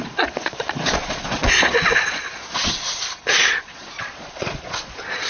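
A pug sniffing and nosing at a plush toy: short breathy puffs, two stronger ones about one and a half and three seconds in, among light knocks and rustles from the toy.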